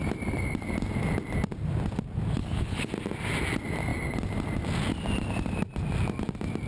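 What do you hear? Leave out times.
Mascletà firecrackers going off in a dense, continuous barrage of rapid bangs, loud throughout.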